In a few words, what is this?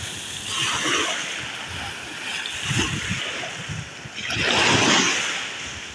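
sea waves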